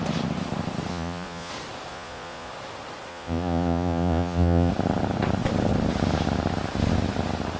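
Domestic cat purring softly under a hand massage, a low rhythmic pulsing that fades almost away for a couple of seconds and then comes back more strongly just past the middle.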